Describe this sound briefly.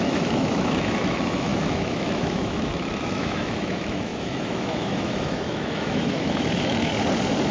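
Steady whirring of a camera drone's propellers in flight, with faint pitch-shifting motor tones over a rushing noise.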